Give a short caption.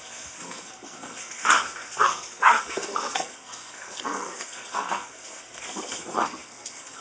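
Seven-week-old Saint Bernard puppies barking and yipping in short bursts while they play.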